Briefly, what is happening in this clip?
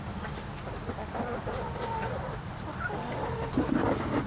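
A flock of backyard chickens clucking in short, scattered calls as they forage.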